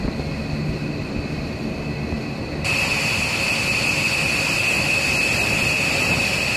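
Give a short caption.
Jet turbine noise on a flight line: a steady high whine over a broad rumble.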